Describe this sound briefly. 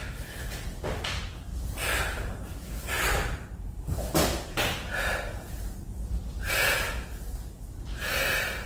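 A man breathing hard from exertion during a burpee workout.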